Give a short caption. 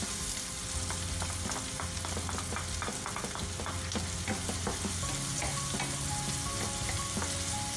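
Diced onion sizzling in hot oil in a nonstick frying pan while a wooden spatula stirs it, the spatula scraping and clicking against the pan.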